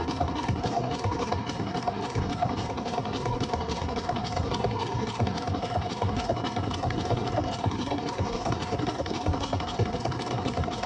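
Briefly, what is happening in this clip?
Computerized sewing machine stitching a one-step automatic buttonhole: a steady motor whir with a rapid, even rattle of the needle.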